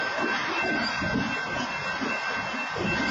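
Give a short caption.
Freight cars of a slow BNSF train rolling past, the wheels rumbling with irregular clanks and rattles on the rails, heard through a security camera's microphone.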